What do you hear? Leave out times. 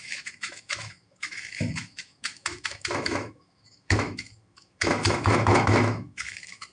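Wooden spoon mixing gravy-soaked bread pieces in a metal tray: irregular wet squelches, scrapes and knocks against the tray.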